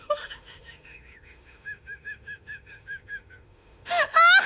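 A woman laughing helplessly: a run of quiet, squeaky, wheezing giggles, about four or five a second, then a loud burst of laughter near the end.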